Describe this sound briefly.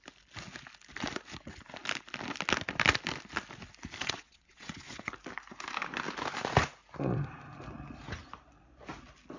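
Paper and parcel tape being ripped and crinkled by hand as a heavily taped mailing envelope is torn open.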